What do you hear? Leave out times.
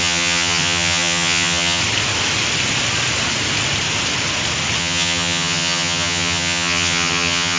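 Heavy rain pouring steadily, with traffic (tricycles, motorcycles and cars) driving through a flooded road and hissing through the standing water.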